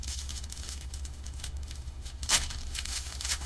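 Foil wrapper of a Panini Limited football card pack being torn open and crinkled by hand: a run of dry crackles, with one louder rip about two-thirds of the way through.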